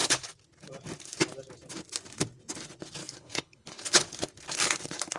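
Packing tape and plastic wrap on a cardboard box being cut and torn open with a box cutter: irregular ripping and crinkling in short spurts, the sharpest rip about three and a half seconds in.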